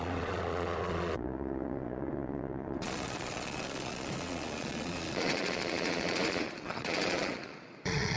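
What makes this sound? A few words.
gunfire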